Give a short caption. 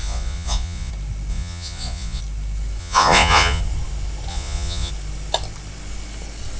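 Scattered clicks and small knocks of things being handled on a workbench.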